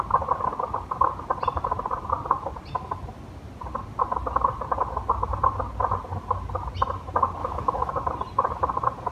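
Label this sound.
frog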